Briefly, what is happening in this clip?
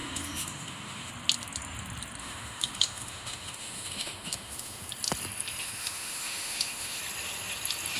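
Garden hose nozzle on a light spray rinsing salt build-up out of an outboard engine's powerhead, water hissing onto the parts and dripping off them.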